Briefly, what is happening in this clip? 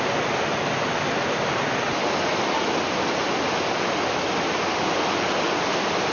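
Whitewater rapids rushing and churning in a steady, loud roar of water pouring over rocks and drops.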